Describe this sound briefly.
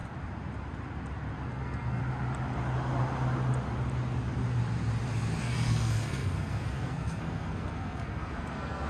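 Road traffic.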